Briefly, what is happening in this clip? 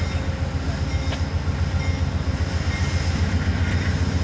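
Amtrak passenger train led by two GE P42DC Genesis diesel locomotives.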